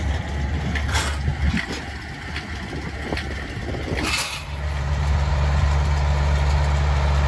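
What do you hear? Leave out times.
International 885XL tractor's diesel engine running steadily as it pulls a small square baler through the hay.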